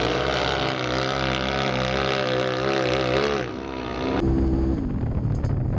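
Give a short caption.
Side-by-side UTV engines revving hard and repeatedly rising and falling in pitch as they race up a rocky hill.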